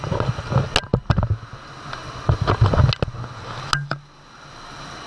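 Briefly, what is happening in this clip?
Handling noise from a camera being fixed in place.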